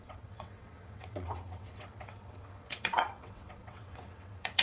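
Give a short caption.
Wooden rolling pin rolling and knocking on a wooden board as puri dough is rolled out: irregular light clicks and knocks.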